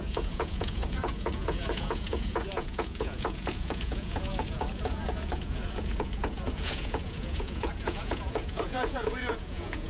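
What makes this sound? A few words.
food chopping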